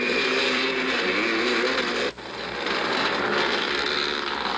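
Motocross motorcycle engines revving at a distance, their pitch wavering up and down, heard through the hiss of an old Super 8 film soundtrack. The sound drops out sharply nearly two and a half seconds in and comes back over about a second, at a cut in the film.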